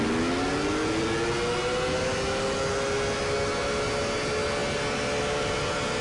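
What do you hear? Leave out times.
Very loud, harsh static hiss under a steady high tone.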